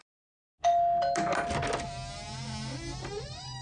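After a brief silence, a doorbell rings about a second in with a steady high tone. A cluster of tones gliding up and down follows and fades away.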